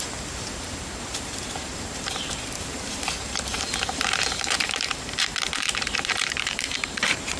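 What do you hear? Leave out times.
Plastic drink-mix sachet crinkling as it is handled and emptied into a mug.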